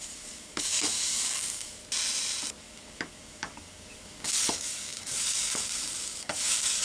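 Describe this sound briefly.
Flux sizzling in short, faint hissy bursts as a hot soldering iron tip melts dabs of solder onto the fluxed copper-foil joints of a stained glass panel, tacking the pieces together. Light clicks come between the bursts, several times.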